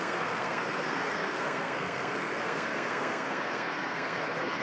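Steady rush of running water from a lake's outlet stream.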